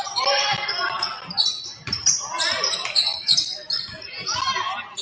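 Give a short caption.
A basketball being dribbled on a hardwood gym floor, with short squeaks of sneakers and voices calling out, all echoing in a large gym.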